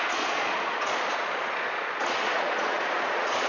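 Ice hockey play in an echoing rink: about four sharp knocks of puck and sticks, spread over a few seconds, over a steady noisy rink background.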